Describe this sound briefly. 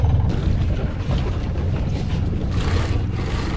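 A steady high-pitched beep.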